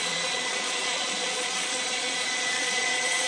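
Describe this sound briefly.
QR Ladybird micro quadcopter in flight, its four small electric motors and propellers giving a steady high-pitched whine.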